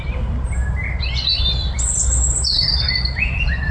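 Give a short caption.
Woodland songbirds singing.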